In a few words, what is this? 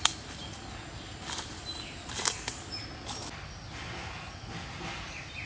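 footsteps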